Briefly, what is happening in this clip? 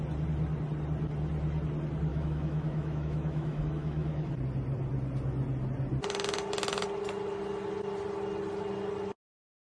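A steady low mechanical hum with scattered sharp clicks and taps of a knife and hands working on a plastic cutting board.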